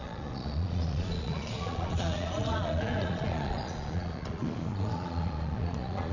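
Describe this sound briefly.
Youth basketball game on a hardwood gym floor: sneakers squeaking in many short high squeals, a basketball bouncing, and voices echoing around the hall.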